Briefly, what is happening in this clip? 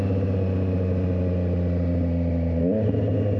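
Triumph Trident 660's inline three-cylinder engine through an SC Project aftermarket exhaust, heard from the rider's seat. It cruises steadily in sixth with the revs slowly falling.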